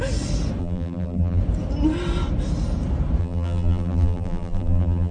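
Steady low road and engine rumble heard from inside a moving car's cabin, with two brief voice sounds from a distressed occupant, one near the start and one about two seconds in.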